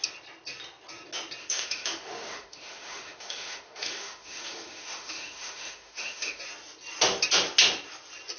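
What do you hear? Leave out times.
Irregular metal clinks, taps and scrapes of hand tools and a steel rod being handled against a cast-iron sewing machine body during assembly.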